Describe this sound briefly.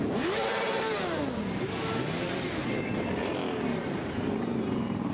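A column of motorcycles riding past at low speed, many engines running together, with riders revving so the engine notes rise and fall one after another.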